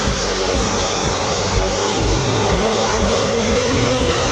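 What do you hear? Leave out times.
Loud two-stroke engine of a Yamaha Jog scooter with a tuned expansion-chamber pipe, running under way. The engine note holds mostly steady.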